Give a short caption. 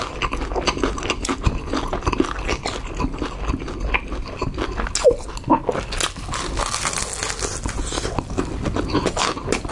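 Close-up crunching and chewing of crispy fried chicken (Mexicana Ppurigo chicken): a dense run of irregular sharp crackles as the coated crust is bitten and chewed.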